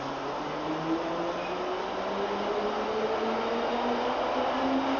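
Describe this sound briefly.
London Underground D stock train accelerating away from a station platform: a whine from the traction motors and gearing rises steadily in pitch over loud wheel and rail noise.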